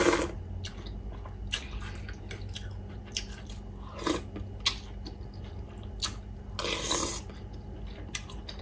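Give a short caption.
Someone eating pho.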